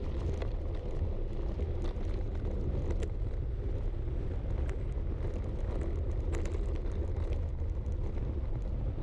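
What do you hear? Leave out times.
A bicycle's tyres rolling over a loose gravel dirt track, with wind buffeting the action camera's microphone, heard as a loud, steady low rumble. Many small clicks and rattles are scattered through it.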